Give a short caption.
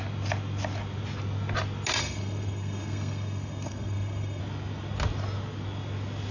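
Kitchen knife cutting strawberries into chunks on a plastic cutting board: irregular light taps of the blade on the board.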